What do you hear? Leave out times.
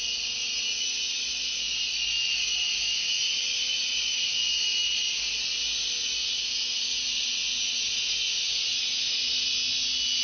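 Syma S110G mini RC helicopter in flight: the high whine of its small electric motors and the whir of its rotors, steady with a slightly wavering pitch as it manoeuvres.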